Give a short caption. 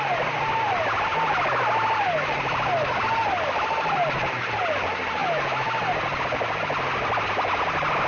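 Loud sound-system playback through stacked horn loudspeakers: a repeating stepped bass pattern under a dense, distorted mid-range.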